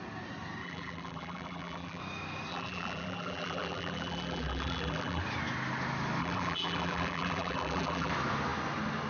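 A motor vehicle passing nearby, its engine note rising over several seconds and growing loudest in the second half before fading slightly. A single sharp click about six and a half seconds in.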